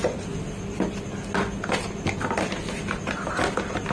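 Cardboard packaging being handled: light rustling with scattered taps and clicks, the sharpest about one and a half seconds in.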